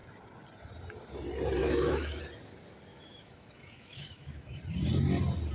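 Road traffic: two vehicles passing, one about a second in and another near the end, each swelling up and fading away with engine rumble and tyre hiss.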